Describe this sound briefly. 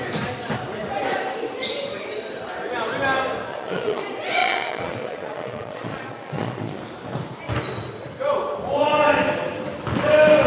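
A basketball bouncing on a hardwood gym floor in a game, with shouting voices of players and onlookers, all echoing in a large hall.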